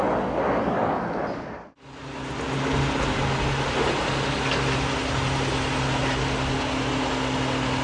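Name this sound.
diesel engine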